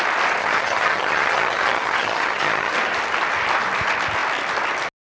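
Audience applauding, a steady dense clapping that cuts off suddenly about four and a half seconds in.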